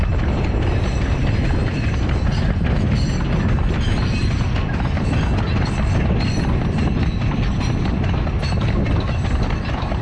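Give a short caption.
Loaded sugarcane bins of a cane train rolling past on narrow-gauge track: a steady rumble with continuous clatter of wheels over the rail joints, and brief high wheel squeals here and there.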